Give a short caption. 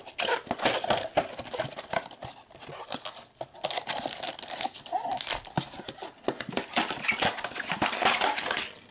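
Foil trading-card pack wrappers crinkling and crackling as they are torn open and handled, in a quick, irregular run of sharp crackles.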